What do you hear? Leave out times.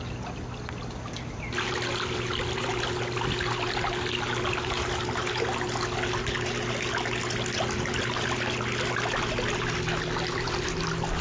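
Swimming-pool water trickling and lapping over a steady low hum.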